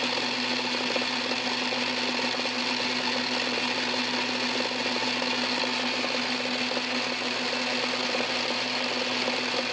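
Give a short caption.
Metal lathe running steadily with a steady hum, turning a drill bit that is being fed slowly into a small steel part; the bit is making very little progress, which the machinist puts down to harder material or a dull bit.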